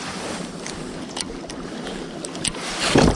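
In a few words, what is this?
water lapping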